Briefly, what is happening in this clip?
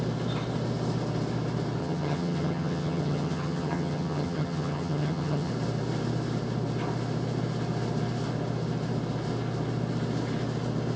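Clothes dryer running: a steady low hum and rumble that does not change.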